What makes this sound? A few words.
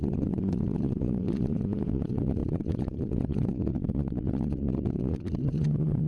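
motorcycle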